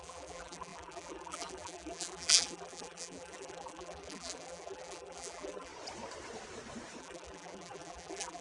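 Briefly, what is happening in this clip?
A stream trickling steadily, with scattered sharp clicks and smacks of people chewing and eating grilled duck with their hands.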